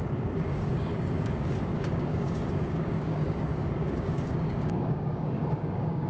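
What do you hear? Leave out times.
Airbus A350-900 cabin noise in flight: a steady, loud low rush of airflow and engine noise.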